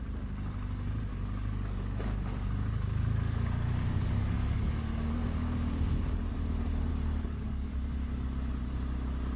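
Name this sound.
motorcycle engine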